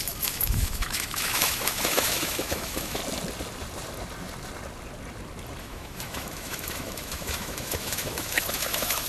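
A dog splashing through shallow lake water. The splashing swells early on, eases, then grows loudest near the end as the dog wades back ashore.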